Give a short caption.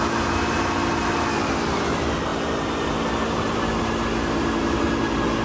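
The Ford Interceptor's twin-turbo 3.5-litre EcoBoost V6 runs steadily on an all-wheel-drive chassis dyno, mixed with the dyno's steady fan and roller noise.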